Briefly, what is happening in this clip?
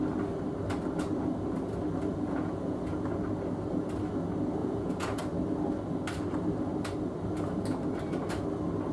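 Hoover VHV680C vented tumble dryer running, its drum and motor giving a steady hum and rumble. Scattered light clicks and taps sound over it as the load tumbles.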